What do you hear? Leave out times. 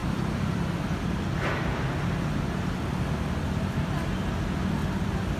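City street traffic.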